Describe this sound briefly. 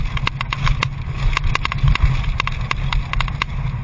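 Downhill mountain bike rattling over a rough dirt trail at speed, with many sharp irregular knocks and clatters as it hits bumps. A steady low rumble of wind on the microphone runs underneath.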